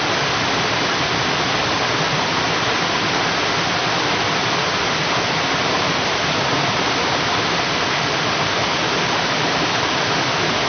Fenglin Township, Hualien County - stream sound
waterfall, stream sound
Zoom H2n MS+XY +Sptial Audio
Hualien County, Taiwan